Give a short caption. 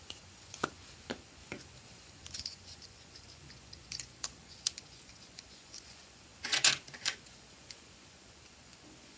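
Small plastic clicks and taps from handling glue sticks and scissors.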